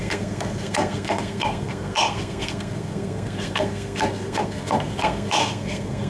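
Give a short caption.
Knife chopping on a cutting board: irregular sharp taps and knocks, some in quick runs.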